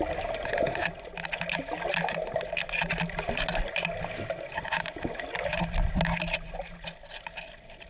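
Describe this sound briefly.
Water sloshing and bubbling around a camera held underwater, muffled, with many small clicks and knocks.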